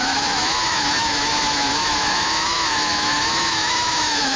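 FPV quadcopter's brushless motors and propellers whining loudly over a heavy rush of noise, the pitch drifting gently up and down with the throttle.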